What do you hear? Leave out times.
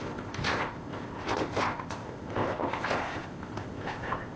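Plastic bag of caramel popcorn crinkling in irregular bursts as it is handled.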